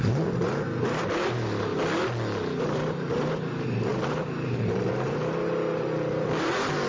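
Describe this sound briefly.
1500+ hp Ford GT's V8 idling.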